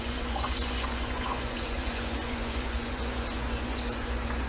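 Water poured steadily from a glass measuring cup onto dry brown basmati rice in a cast iron skillet, stopping just before the end.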